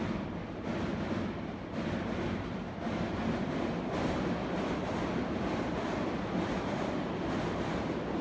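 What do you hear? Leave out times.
JR E217, E231 and E233 series electric commuter trains passing at speed without stopping: a steady rumble with wheels clattering over the rail joints.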